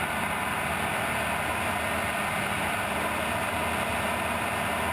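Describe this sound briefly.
Open-cockpit gyrocopter in flight: its engine drones steadily under a constant rush of wind noise.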